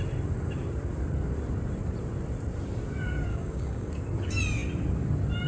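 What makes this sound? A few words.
cat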